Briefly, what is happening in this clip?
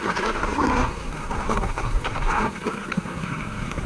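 Mountain bike riding down a rocky, loose-stone trail, heard from a camera mounted on the bike: tyres crunching over stones and the bike rattling and knocking over rocks, with wind rumble on the microphone.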